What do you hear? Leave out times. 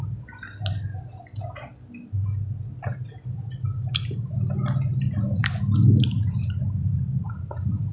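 Close-miked wet eating sounds: chewing, slurping and lip-smacking of ripe mango flesh, with many small mouth clicks.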